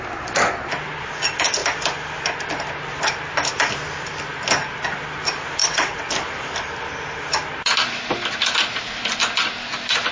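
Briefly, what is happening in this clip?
Steel parts of a lathe's compound slide and tool post being handled.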